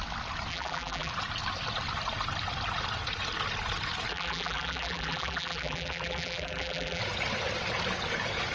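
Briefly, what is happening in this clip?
Water arriving down a newly built pond waterfall stream on its first run.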